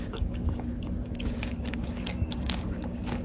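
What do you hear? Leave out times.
A cat eating dry kibble mixed with wet food: a quick, irregular run of crisp crunches as it chews, over a faint low steady hum.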